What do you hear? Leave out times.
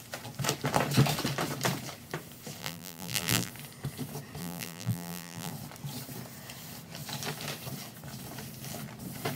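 A hand rubbing and sweeping corn starch powder across a carved linoleum block.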